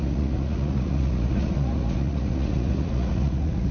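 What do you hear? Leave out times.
JCB 3DX backhoe loader's diesel engine running steadily under load as the backhoe arm digs and lifts soil.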